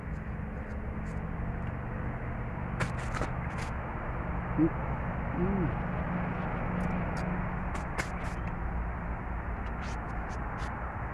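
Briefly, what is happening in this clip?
A knife cutting into the thick green peel of a pequi fruit.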